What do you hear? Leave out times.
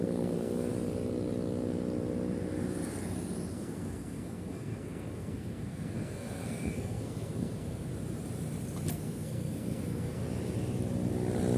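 Motorcycle engine running while riding.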